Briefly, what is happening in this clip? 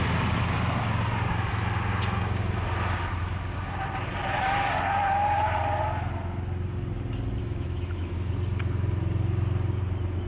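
Jeep Cherokee's 2.2-litre diesel running at low speed with a steady low hum.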